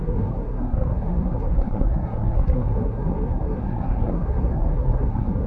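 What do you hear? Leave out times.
Steady drone of a car's engine and tyres heard from inside the cabin while driving at road speed.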